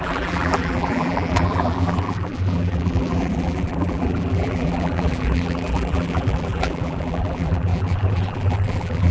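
Street traffic: cars driving past, with a low engine hum that swells about a second in and again near the end.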